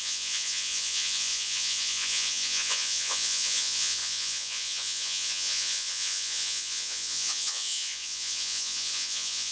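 Sliced garlic and chili sizzling steadily in hot oil in a stainless pan, stirred with chopsticks. A few faint clicks come about two and a half seconds in and again near the end.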